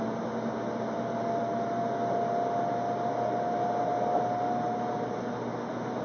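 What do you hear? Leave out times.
Cabin noise of a 300 series Shinkansen train running at speed: a steady rush of running noise.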